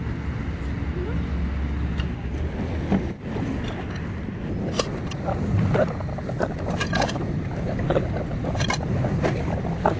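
A steady low engine hum, then, from about halfway in, sharp metal clinks and knocks as a steel truck leaf spring is worked into its chassis hanger.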